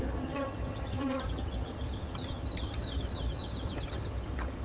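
Motorized equine dental float buzzing as it grinds down a horse's teeth, loudest about halfway through.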